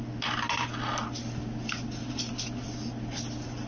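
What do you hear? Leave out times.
Hands handling a plastic fashion doll and its cloth dress.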